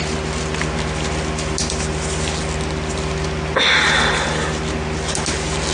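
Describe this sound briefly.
Ratchet screwdriver and small metal sewing-machine parts handled as a stubborn screw is worked loose.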